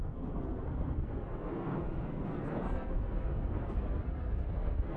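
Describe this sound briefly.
Military jet aircraft flying over in formation: steady jet engine noise with a deep low end.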